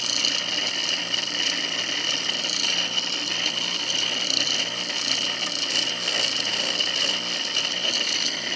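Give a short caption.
Boiler circulating pump running very loud, a rough mechanical noise with a steady high whine, the sign of a pump that is on its way out and will fail soon.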